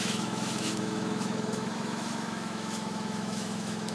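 Small engine of a log splitter running steadily, driving its hydraulics; its tone changes slightly about two seconds in.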